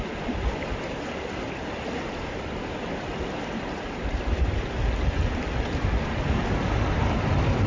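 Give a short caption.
Shallow river running over stones: a steady rush of flowing water.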